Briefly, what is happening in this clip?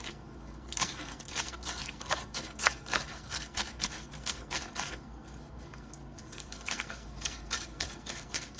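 Kitchen knife chopping crisp lettuce on a plastic cutting board: quick crunchy cuts in runs, each stroke ending in a light tap on the board, with two short pauses.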